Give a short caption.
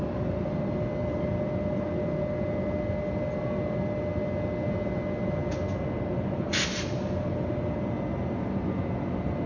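Taiwan Railway E300-series electric locomotive E301 standing at the head of its train with a steady electrical hum.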